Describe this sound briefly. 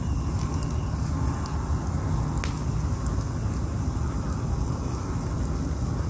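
Split logs burning in a fire pit.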